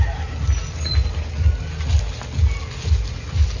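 Wind buffeting the microphone: an uneven low rumble that comes in gusts, with only faint handling sounds above it.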